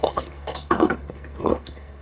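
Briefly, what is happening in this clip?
Close-up biting and chewing of soaked gray clay chunks: a quick, irregular run of crisp crunches with wet chewing between them.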